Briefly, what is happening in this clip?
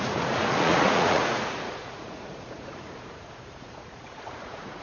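Sea waves washing in.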